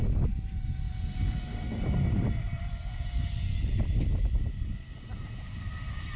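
Zipline trolley pulleys running along the steel cable with a steady whine, under heavy wind rumble on the microphone. The rumble eases about four and a half seconds in.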